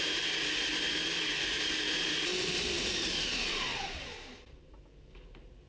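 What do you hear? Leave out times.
Handheld electric belt sander running on a soft pine board, pressed in to dig into the grain.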